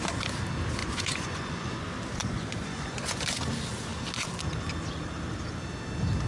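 Metal spoon clinking and scraping against a small stainless-steel camp cup while thick curry is scooped out, a run of sharp, irregular clinks that stops after about four and a half seconds.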